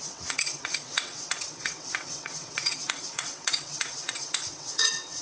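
Metal spoon tapping and scraping against a small ceramic plate and a glass mixing bowl as cornflour is spooned out: a quick run of light taps, about four a second, then one louder ringing clink about four and a half seconds in.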